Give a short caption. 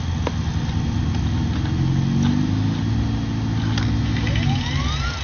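Dell Latitude D610 laptop running, picked up by a phone lying on its case.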